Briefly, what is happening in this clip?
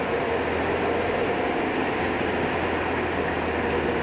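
Car engine and tyre noise heard from inside the cabin while driving, loud and steady.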